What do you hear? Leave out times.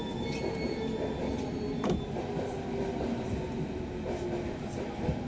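Berlin S-Bahn class 484 electric train heard from inside the passenger car as it brakes into a station.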